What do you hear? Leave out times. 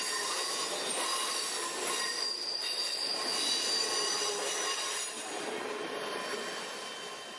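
Steel wheels of the Ringling Bros. circus train's passenger cars rolling over the rails with a steady high-pitched wheel squeal as the last cars pass.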